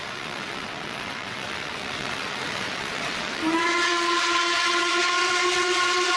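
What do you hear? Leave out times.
Heisler No. 6 geared steam locomotive's steam whistle blowing for a road crossing: a short blast.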